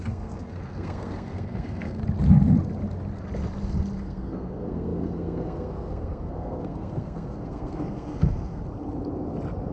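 Wind rumbling on the microphone over moving water, with water splashing and occasional knocks. There is a louder low thump about two seconds in.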